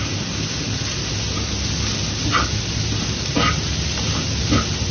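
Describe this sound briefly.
Boiled green peas and spice masala sizzling in a frying pan over a gas flame while being stirred with a wooden spatula.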